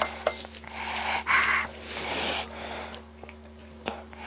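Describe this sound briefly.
Soft eating sounds: a mouthful of fuchka (pani puri) being chewed, with a few small sharp clicks and crackles as a crisp hollow puri shell is cracked open by hand.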